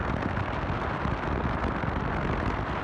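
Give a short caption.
Steady, loud rushing of wind buffeting the microphone on a ferry's open deck, over a constant low rumble from the moving ship.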